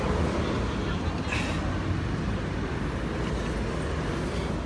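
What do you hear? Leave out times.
Outdoor street background: a steady rumble of traffic and wind noise with faint voices, broken by a few short clicks.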